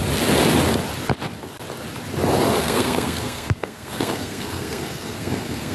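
Rushing noise on a phone's microphone as it is handled, swelling and fading about three times, with two sharp clicks.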